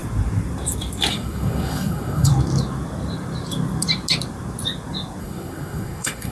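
Small hand scissors snipping several times: short sharp clicks, the loudest two about four and six seconds in.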